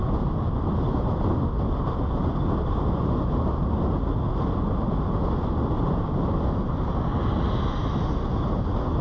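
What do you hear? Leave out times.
Steady road noise of a car driving: tyres rolling on asphalt and wind rushing past, an even rumble that holds without change.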